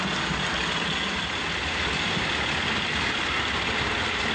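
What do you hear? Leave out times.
OO gauge model diesel locomotives hauling coaches round a layout, with a steady running rumble on the track.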